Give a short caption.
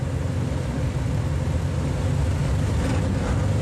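Toyota 4Runner's 4.0-litre V6 running at low revs as the SUV crawls over a dirt trail in four-wheel-drive low, with scattered short clicks.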